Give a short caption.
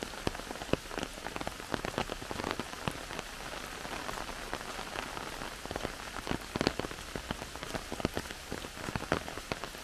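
Heavy rain falling on forest foliage: a steady hiss with frequent sharp, irregular drop strikes throughout.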